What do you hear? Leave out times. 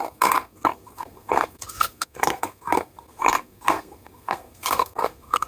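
A person biting and chewing sticks of stationery chalk close to the microphone.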